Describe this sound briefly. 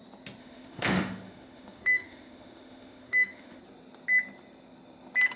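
Microwave oven door shut with a thud.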